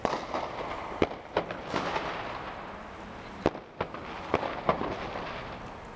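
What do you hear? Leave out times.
Firecrackers and fireworks going off: about ten sharp bangs at irregular intervals over a steady background crackle of more distant fireworks.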